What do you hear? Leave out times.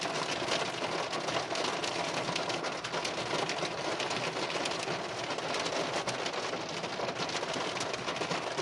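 Hail and heavy rain pelting a car's roof and windscreen, heard from inside the cabin: a dense, steady patter of countless small hits.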